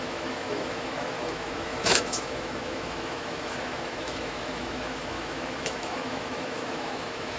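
Small flat iron clicking shut on hair: a sharp double click about two seconds in and a single click about five and a half seconds in, over a faint steady hum.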